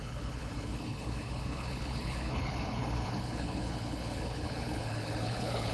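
Sherp N amphibious ATV's diesel engine running under load as the vehicle crawls over muddy ground, a steady low drone that grows slightly louder over the first few seconds.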